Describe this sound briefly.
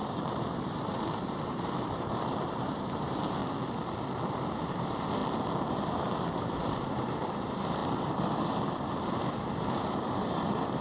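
Handheld gas torch burning with a steady rushing flame while heating a glass test tube.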